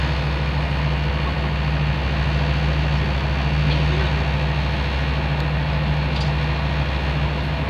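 Train running at speed heard from inside a Corail passenger coach: a steady low rumble and hum of the wheels on the rails, which steps up suddenly at the start.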